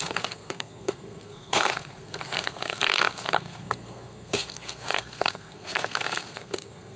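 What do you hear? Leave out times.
A large kitchen knife cutting through a ripe jackfruit's fibrous flesh and core, making irregular crunching strokes as the blade is worked through the fruit.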